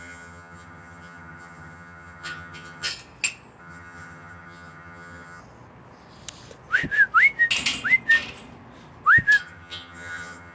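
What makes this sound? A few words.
whistle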